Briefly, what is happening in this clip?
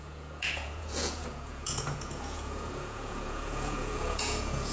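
A metal spoon and dishes clinking and scraping on plates as two people eat, in scattered knocks and clicks.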